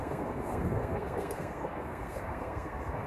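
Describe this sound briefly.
Indistinct voices of players and people on the sideline, with no clear words, over a steady outdoor background noise.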